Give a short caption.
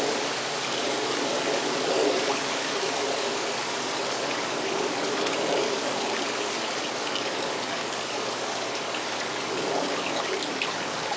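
Wet clay squelching and swishing under the potter's hand as a large thrown earthenware pot turns on the wheel and the joint between its two sections is worked, swelling and easing with each pass. A faint steady hum runs underneath.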